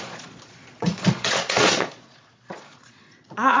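Bubble wrap and clear plastic packaging crinkling and rustling as it is handled, in a short burst at the start and a longer one lasting about a second, followed by a lull; a voice comes in near the end.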